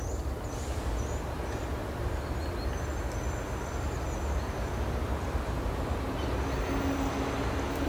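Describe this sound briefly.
Steady outdoor background noise, mostly a low rumble.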